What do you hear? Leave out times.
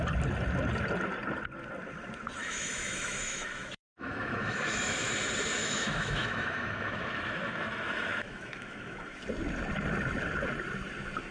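Scuba diver's regulator breathing, heard underwater through a GoPro housing.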